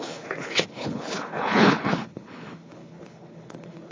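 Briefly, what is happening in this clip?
Handling noise of a handheld camera being moved around a small room: light clicks and rubbing.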